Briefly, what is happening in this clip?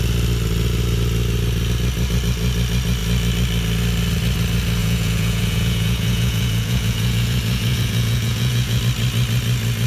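BMW S1000RR superbike's inline-four race engine idling steadily through its full titanium race exhaust, with an even pulsing beat and no revving.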